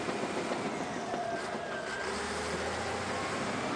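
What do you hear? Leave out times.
Caterpillar D7H crawler dozer's diesel engine running loud and steady, heard from the operator's seat, with a high whine over the engine noise.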